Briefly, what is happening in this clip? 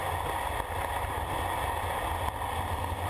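Off-road race vehicle's engine running steadily at speed, heard from inside its open, roll-caged cockpit as a loud, even drone mixed with road noise.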